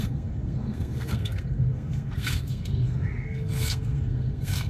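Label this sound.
bird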